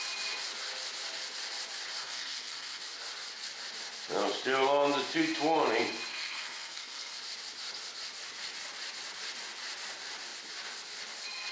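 Sandpaper rubbing back and forth by hand over a primed fiberglass model-jet wing, a steady scratchy hiss. The sanding knocks back the guide coat to show up low spots in the surface. A man's voice is heard briefly about four and a half seconds in.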